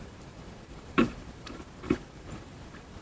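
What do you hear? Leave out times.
About eight short, sharp taps and clicks at irregular intervals, some in quick pairs, over a quiet background.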